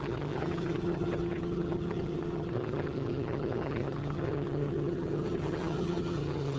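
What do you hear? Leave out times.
Yamaha R15M's single-cylinder engine heard from the rider's seat while riding.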